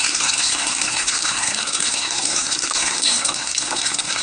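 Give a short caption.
Water trickling steadily, with many small drips and splashes.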